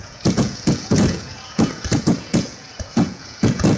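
Aerial firework shells bursting in quick succession: a rapid, irregular string of sharp bangs, three or four a second.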